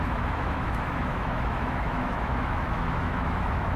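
Steady rushing background noise with a low hum underneath, with no distinct clicks or knocks.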